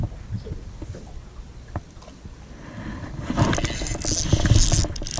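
Scattered soft knocks of rod and gear handling. From about three seconds in, a louder rushing, hissing noise builds as a hooked bass thrashes at the water's surface.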